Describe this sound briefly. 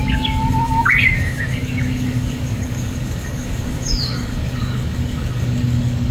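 Birds chirping now and then, including a few short calls that sweep sharply up in pitch, over a steady low rumble.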